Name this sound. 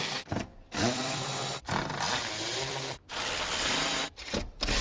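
power driver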